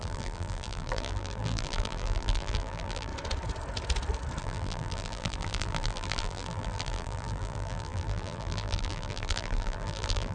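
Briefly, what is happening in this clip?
Bicycle rolling along a concrete path: a steady low rumble from the tyres with frequent small rattles and clicks, under a faint steady whine.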